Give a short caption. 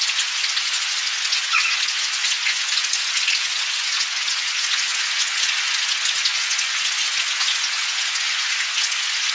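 A steady, rain-like hiss with faint ticks scattered through it.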